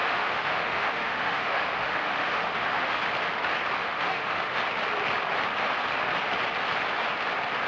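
Studio audience applauding, a steady, dense clapping that holds at one level throughout.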